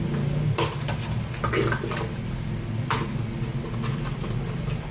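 A few light clicks and taps as a box of cream is emptied into a blender jar, over a steady low hum.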